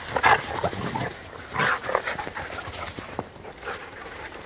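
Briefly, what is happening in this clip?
Two Siberian huskies play-fighting: short, irregular dog noises and scuffling in dry leaves.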